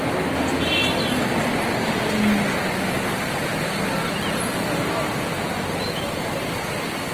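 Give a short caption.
Open-air background noise with a few faint bird chirps.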